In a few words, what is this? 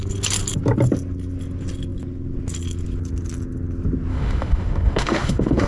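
metal jangling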